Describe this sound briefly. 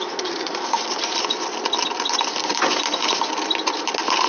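A knife sawing and scraping through a dried paper mâché shell, with rubbing and rustling of the stiff paper as the shell is handled.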